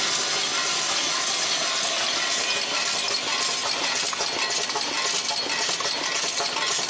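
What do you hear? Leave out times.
SF-60K automatic screw counting and packing machine running, its vibratory bowl feeder rattling the screws in a dense, continuous stream of small metallic clicks over a steady machine hum.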